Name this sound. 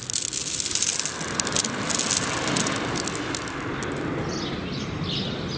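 sea surf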